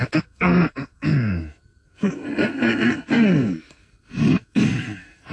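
Men's voices clearing their throats in turn, a quick string of gruff harrumphs, each one dropping in pitch.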